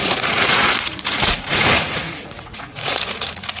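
Rustling and crinkling as a folded suit of crisp organza fabric is handled and laid out flat, with one sharp click about one and a half seconds in; the handling goes quiet after about two seconds.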